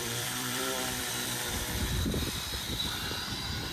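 Brushless electric motor (Twisted Hobbys 2814 2050KV) turning a 12x6 propeller on an RC model plane, a steady whine with propeller buzz, and a low thump about two seconds in.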